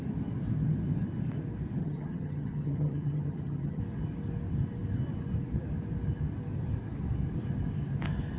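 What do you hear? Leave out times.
Jet airliner cabin noise in flight: the steady rumble of turbofan engines and airflow heard from inside the cabin, with a few faint steady whining tones above it.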